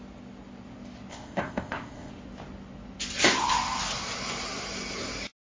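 Metal kitchen tongs click twice against a plastic container of flour while chicken is dredged. A little past halfway a loud, steady hissing rush starts, runs about two seconds, and cuts off suddenly.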